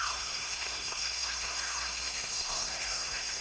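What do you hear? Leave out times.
Rainforest ambience: a brook trickling steadily.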